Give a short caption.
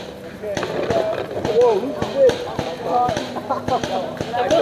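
Indistinct, muffled voices of several people talking, with many short clicks and knocks mixed in.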